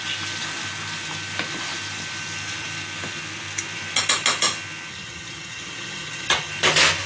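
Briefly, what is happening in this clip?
Chicken curry simmering in a non-stick wok with a steady liquid hiss. A wooden spatula knocks and scrapes against the pan in short clusters.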